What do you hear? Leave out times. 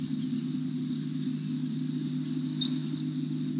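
Outdoor ambience of bird calls.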